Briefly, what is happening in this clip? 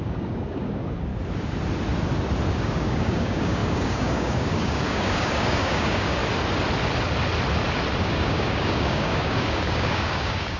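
Sea water sloshing and splashing around a surfer paddling on a surfboard.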